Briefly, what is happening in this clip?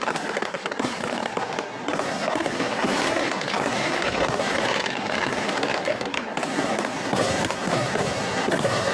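Aerial firework shells bursting in quick succession, a continuous barrage of sharp bangs over dense crackling.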